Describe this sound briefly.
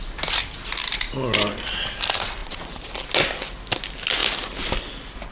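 Plastic shrink-wrap crinkling and tearing as a sealed trading card box is unwrapped and opened, with irregular clicks and rustles from the cardboard box and foil card packs being handled.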